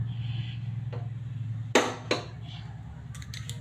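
Whole eggplant being turned on the metal pan support of a gas burner while it roasts: two sharp knocks about two seconds in and a quick run of light clicks near the end, over a steady low hum.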